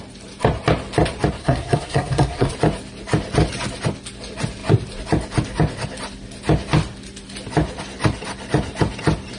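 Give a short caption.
Chef's knife chopping cooked longganisa sausage on a wooden cutting board.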